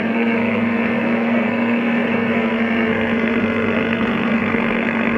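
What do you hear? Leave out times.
Komatsu WB140-2N backhoe loader's diesel engine running steadily while the backhoe boom is worked.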